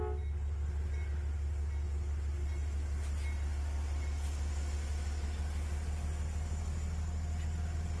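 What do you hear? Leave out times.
Amtrak GE Genesis diesel locomotive approaching with a steady low engine rumble.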